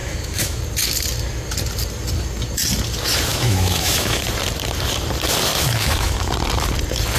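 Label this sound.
footsteps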